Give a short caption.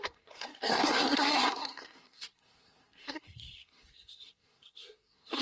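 Plastic bottle crackling as it is squeezed and handled close by, in a few loud bursts.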